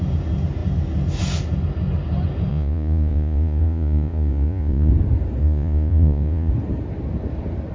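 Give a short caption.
A Class 66 diesel locomotive's EMD two-stroke V12 idling steadily.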